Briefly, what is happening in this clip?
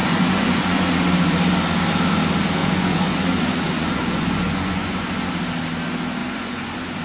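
Class 165 diesel multiple unit pulling away from the platform, its diesel engines drumming steadily under power.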